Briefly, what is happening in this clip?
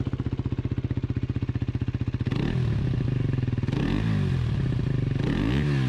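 Aprilia SX 125's single-cylinder four-stroke engine through an Arrow slip-on exhaust and racing header, idling steadily.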